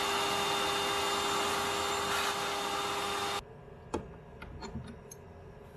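Vacuum running with a steady whine, its hose sucking wood chips off a freshly CNC-carved panel; it cuts off abruptly about three and a half seconds in. After that, a few light metallic clicks of a wrench on the desktop CNC's spindle collet nut as the end mill is changed.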